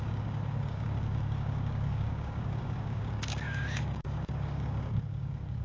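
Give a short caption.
Caterpillar C15 ACERT diesel of a Peterbilt 379 truck with loud pipes, running under way.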